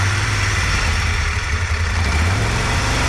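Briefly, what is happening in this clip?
Moto Guzzi Griso 1200 8V's transverse 90-degree V-twin running at idle.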